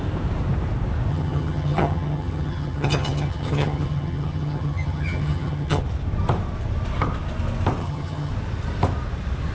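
Street market ambience: a steady low rumble with scattered short, sharp knocks and clacks.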